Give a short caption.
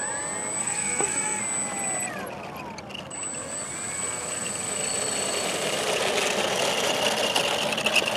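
The propellers and motors of a radio-controlled Canadair CL-84 tilt-wing model running, with a high steady whine and short rising and falling pitch glides as they spin up. The propeller noise grows louder.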